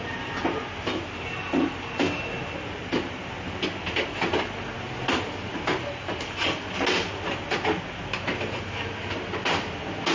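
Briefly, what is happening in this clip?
Plastic parts of an Epson LQ-2190 dot matrix printer clicking and knocking as its paper guide and cover are fitted back into place by hand: about a dozen sharp, irregularly spaced clicks.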